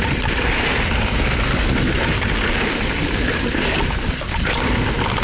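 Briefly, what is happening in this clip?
Wind rumbling over the camera microphone of a mountain bike riding down a dirt trail, steady and loud, with the bike clattering over rough ground throughout.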